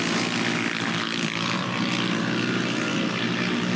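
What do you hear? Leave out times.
Steady hum of a camera drone's propellers, with race-car engines running on the track beneath it.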